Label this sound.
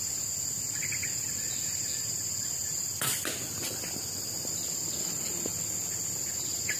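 air rifle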